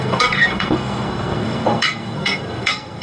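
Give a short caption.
Metal spoon and fork clinking against a plate while eating.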